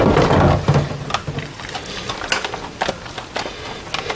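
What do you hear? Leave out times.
Dishes being washed by hand in a sink of soapy water: plastic food processor parts knocking and clattering against each other and the sink.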